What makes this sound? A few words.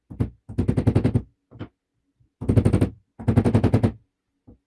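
hammering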